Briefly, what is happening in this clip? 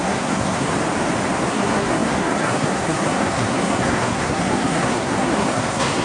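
Floodwater pouring over the full width of a river weir into churning whitewater: a steady rushing noise. The river is in flood. The high hiss of the noise thins and returns several times.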